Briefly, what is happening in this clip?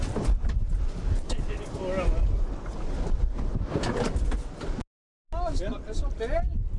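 Wind rumbling and buffeting on the microphone in gusts aboard a small open fishing boat, with short stretches of indistinct voices.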